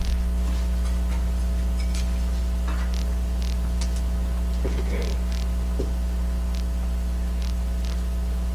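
Steady low electrical mains hum through the sound system, with scattered faint clicks and taps on top.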